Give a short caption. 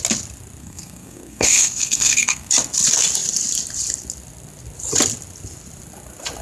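Irregular scrapes and rustles with a few sharp clicks, from dry firewood and kindling being handled at a wood-fired clay stove.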